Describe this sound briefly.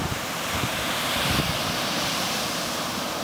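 Sea surf breaking and washing onto a sandy beach, with wind buffeting the microphone in uneven low gusts.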